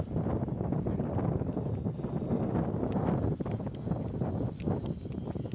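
Wind buffeting the microphone: a loud, uneven rumble that rises and falls.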